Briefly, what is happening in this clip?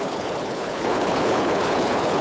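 Steady rushing noise of an aircraft in flight, heard from on board, with no distinct engine beat.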